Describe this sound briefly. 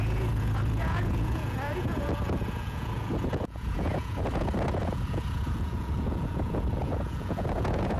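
Engine of a moving two-wheeler running under heavy wind rush on the microphone.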